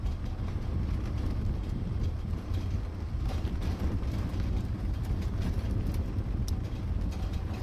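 Steady low rumble of an open-sided sightseeing cart moving along a paved road, mostly wind and road noise buffeting the microphone.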